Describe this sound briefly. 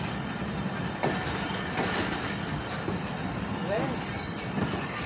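Passenger train coach running on the rails, heard from an open window: a steady rumble of wheels on track.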